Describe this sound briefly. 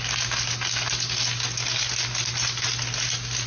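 Hand rummaging in a small bag of rune stones.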